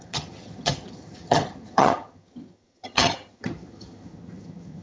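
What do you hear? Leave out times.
Cleaver chopping cabbage leaves on a bamboo cutting board.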